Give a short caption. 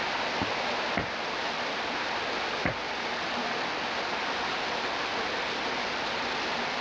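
Steady rush of water flowing over rocks.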